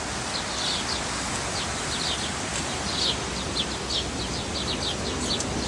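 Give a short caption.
Small birds chirping.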